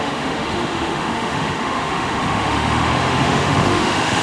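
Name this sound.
airplane engine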